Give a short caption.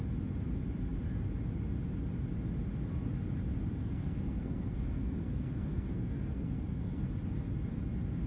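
Jet airliner cabin noise: the underwing turbofan engine and rushing air give a steady low rumble, with a faint steady hum running through it.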